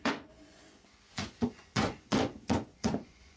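A small hammer knocking on timber, tapping glued wooden frame pieces down into place: about eight sharp knocks, two early and then a quicker run of six in the second half.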